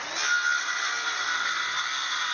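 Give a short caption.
Electric hand planer shaving a timber board in four passes, each starting with a high motor whine and winding down between passes.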